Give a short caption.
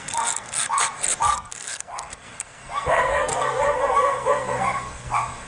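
A dog barking and yipping over and over in short calls.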